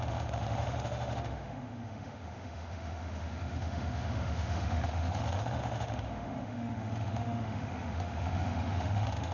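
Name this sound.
engine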